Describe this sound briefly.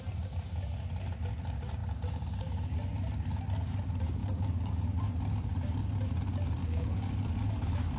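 Supercharged dragster engines running loud and steady at the starting line.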